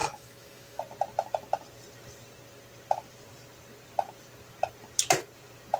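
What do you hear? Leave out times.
Computer mouse clicking at irregular intervals while colours are picked and filled in a paint program: a string of soft clicks, with three louder, sharper clicks among them.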